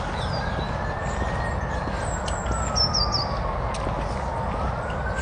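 Emergency-vehicle siren wailing, its pitch slowly rising and falling about once every four seconds, over a steady low rumble. Regular footsteps on the path and a bird chirping briefly about halfway through.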